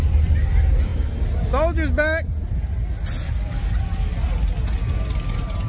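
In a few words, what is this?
car engine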